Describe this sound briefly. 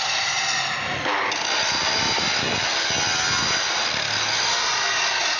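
Angle grinder's abrasive disc grinding the surface of a steel bar.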